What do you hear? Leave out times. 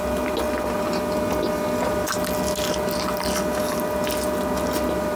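Close-miked chewing of a bite of fried fish in naan, with a few short crisp clicks from the mouth, over a steady electrical hum.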